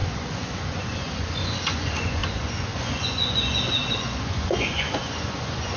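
Wooden hive frames knocking against a wooden hive box as they are set in: a light knock about two seconds in and a sharper, louder one a little before five seconds. Runs of short high chirps sound behind them over a low steady background.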